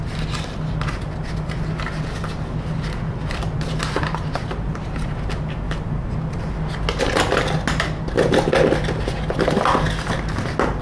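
White paperboard packaging being handled and pulled apart: a product box's cardboard insert sliding and scraping, with light taps. The handling grows busier and louder, with a run of scrapes and knocks, about six and a half seconds in.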